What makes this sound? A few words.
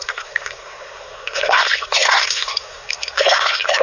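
water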